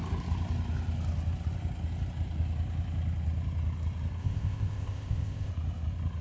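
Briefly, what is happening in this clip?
Mahindra Roxor's tuned 2.5-litre turbodiesel engine, with an aftermarket exhaust, pulling away in gear.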